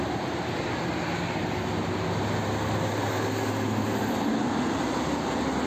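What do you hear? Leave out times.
Heavy traffic on a multi-lane road: tyres hissing on the wet, slushy surface and the engines of passing cars and trucks, as a steady loud noise.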